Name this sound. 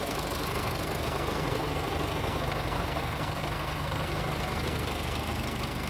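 truck engine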